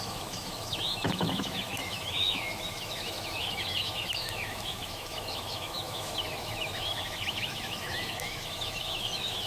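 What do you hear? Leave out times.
Several birds singing together, a dense chorus of chirps and trills.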